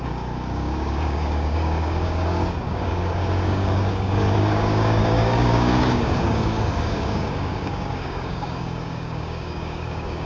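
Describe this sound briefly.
A motor vehicle's engine running under road and wind noise.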